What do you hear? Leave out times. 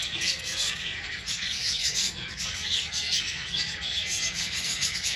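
A flock of aviary birds chirping and calling continuously, many short overlapping chirps with no pause.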